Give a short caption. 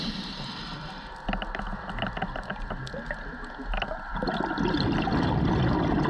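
Scuba diver breathing through a regulator, heard underwater.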